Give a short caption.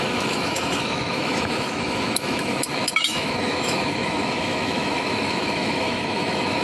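A steady machine drone, like an engine running, goes on throughout.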